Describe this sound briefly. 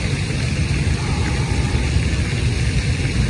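Light rain falling steadily on a pond and a wooden footbridge: a continuous even hiss over a low rumble underneath.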